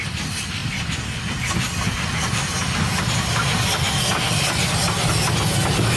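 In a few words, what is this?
steam train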